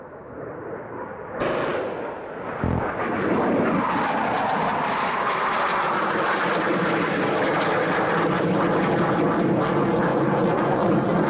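Panavia Tornado jet passing low overhead: its engine roar builds, then holds loud and steady with a slowly falling pitch. About a second in there is a short sharp burst, and a second later a low thud.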